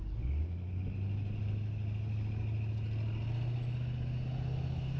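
A large truck's engine running at a steady pitch. From about half a second in there is a constant hum with a higher whine over it, and a low rumble of wind on the microphone underneath.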